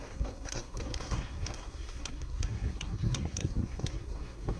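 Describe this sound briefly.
Mountain bike rolling down rocky dirt singletrack: tyre noise and the bike rattling and clattering over stones, with wind rushing over the camera microphone.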